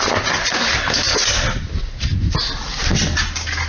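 A pug moving about on a wooden floor: scattered light clicks and taps of claws and paws, thinning out after about two seconds. A low steady hum joins in the last second.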